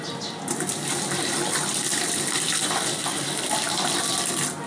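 Cooking water poured from a pan into a stainless-steel colander and running through it, as boiled rice is drained. The pour starts about a second in and stops shortly before the end.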